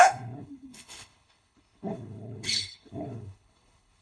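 Small white long-haired dog barking: one sharp, loud bark right at the start, then two lower barks about two and three seconds in.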